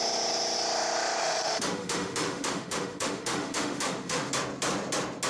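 Handheld cordless power driver running a fastener onto an intake-manifold stud: a steady motor whine for about two seconds, then a rapid, even series of hard clacks, about five a second, as the nut tightens down and the tool's mechanism slips or hammers.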